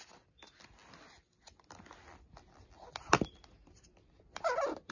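Rustling and light clicks of a plastic 4K Blu-ray disc case and its paper insert being handled, with one sharp plastic click about three seconds in.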